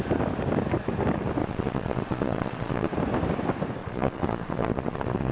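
Loud, steady rumbling wind buffeting the camcorder microphone, flickering irregularly throughout.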